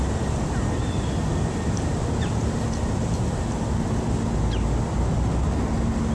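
Outdoor park ambience: a steady low rumble with a few short, high bird chirps scattered through it. A low steady hum comes in about two and a half seconds in and is stronger near the end.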